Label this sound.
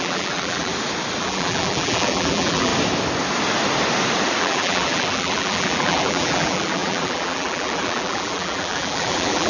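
ocean waves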